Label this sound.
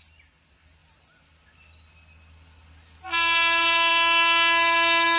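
train horn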